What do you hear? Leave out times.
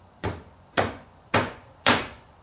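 Hammer knocking wooden trim into place on a chalkboard frame: about two dozen sharp wooden knocks, irregular and in small clusters of two to six.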